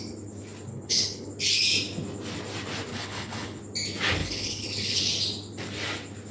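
Thin kite paper being handled and moved on a table, crinkling in several short rustling bursts, over a faint steady low hum.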